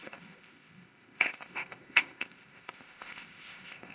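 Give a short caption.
Wooden toy train cars being moved by hand on wooden track, giving a few sharp clacks as they knock and their magnetic couplings snap together.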